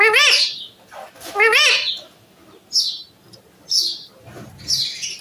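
Rose-ringed parakeet calling: two loud calls that rise and fall in pitch, then three shorter, higher squawks.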